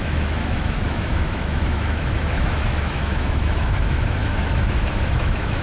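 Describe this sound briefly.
Road traffic passing along a city street.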